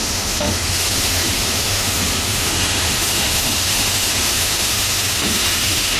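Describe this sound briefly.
Pieces of marinated pork frying in oil in an iron pan over a wood fire.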